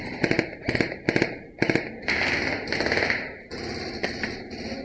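Airsoft gun firing on full auto: several short rattling bursts, then a longer burst of about a second.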